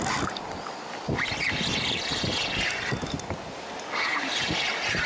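Irregular splashing and sloshing of water in short bursts, louder about one and a half and four and a half seconds in, as a hooked redfish is brought in close.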